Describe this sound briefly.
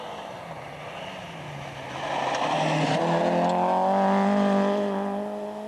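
Rally cars at full throttle on a gravel special stage, engines revving high.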